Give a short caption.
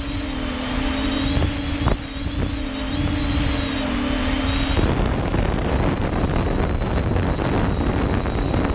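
3DR Solo quadcopter's propellers and motors humming steadily with a thin high whine, as heard from the drone itself.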